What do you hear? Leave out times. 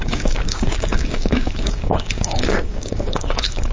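A person chewing food close to the microphone, with wet mouth sounds and irregular crunching.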